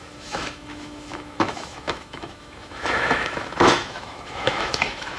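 A black cardboard helmet box being worked open by hand: faint scrapes and rustles of the lid and its sides, with one sharp knock about three and a half seconds in.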